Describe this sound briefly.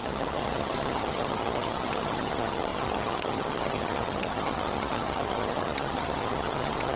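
Steady rush of flowing river water, with a few faint ticks on top.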